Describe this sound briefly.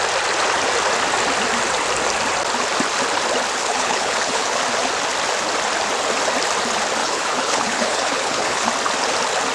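Steady rushing of running water, as of a stream.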